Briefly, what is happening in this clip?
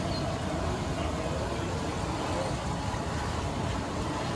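Steady din of street frying: Mysore bondas sizzling in a wide kadai of hot oil.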